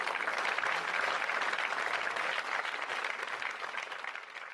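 Theatre audience applauding: dense clapping that slowly fades toward the end.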